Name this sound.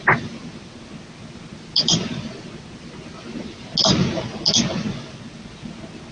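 computer clicks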